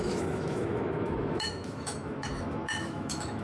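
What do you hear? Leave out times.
Metal fork and spoon clinking and scraping against a ceramic bowl while eating the last of a bowl of noodles, about a dozen sharp clinks spread unevenly, with mouth and eating sounds in between.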